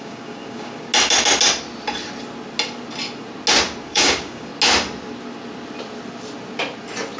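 A cooking utensil knocking against a frying pan: a quick run of four knocks about a second in, then three sharper knocks about half a second apart, with a few lighter ticks after.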